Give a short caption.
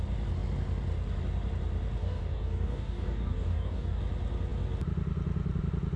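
Engine of a Polaris RZR side-by-side running steadily as it drives along a rough dirt trail.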